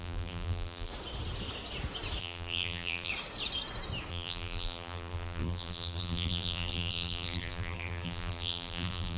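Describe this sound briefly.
Birds singing and chirping, with repeated high trills, over a steady low rumble.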